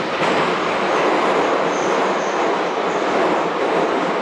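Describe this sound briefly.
Moscow Metro Ezh3 track-recording car running through a tunnel: a steady loud rumble of steel wheels on rail with a faint steady hum, broken by scattered sharp clicks of the wheels passing over rail joints.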